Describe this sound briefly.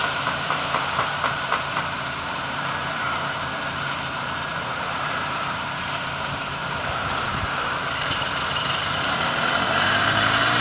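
Diesel engine of a concrete mixer truck running under a steady outdoor hiss.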